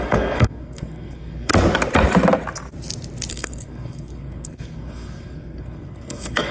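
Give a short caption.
Kitchen knife chopping garlic cloves on a wooden cutting board.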